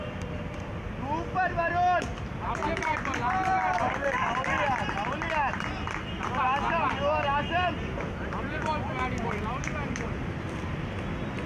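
Several people shouting and chattering over one another, loudest from about one and a half to seven and a half seconds in, with a few claps among the voices.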